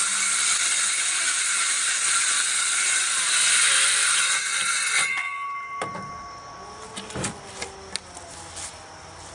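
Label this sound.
circular saw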